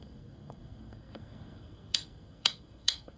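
Round watercolour brush tapped against the handle of a second brush to spatter paint. A few faint ticks come first, then five sharp clicks in the last second and a half, each following sooner than the one before.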